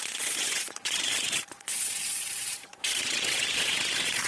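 Plastic shaker bottle of milk and whey protein powder shaken hard by hand, the liquid sloshing and rattling inside. It goes in four spells with short breaks between them.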